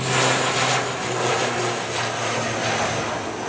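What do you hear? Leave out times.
Twin Pratt & Whitney Canada PW127 turboprops of an ATR 42-600 at take-off power during the take-off roll.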